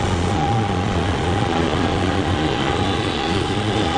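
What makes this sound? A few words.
maintenance truck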